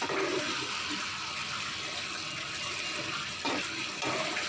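Egg curry simmering and sizzling in a kadai on a gas stove: a steady hiss, with two short knocks near the end.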